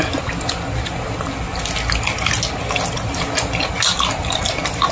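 Wet chewing and lip-smacking of someone eating cooked goat-head skin and meat with his hands: a string of small, irregular wet clicks, with one louder smack about four seconds in.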